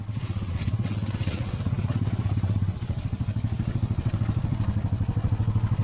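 A small engine running with a fast, even low pulse, growing steadily louder.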